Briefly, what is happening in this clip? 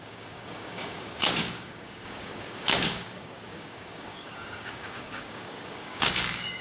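A Benjamin Marauder .25 caliber precharged pneumatic air rifle firing pellets into a paper target.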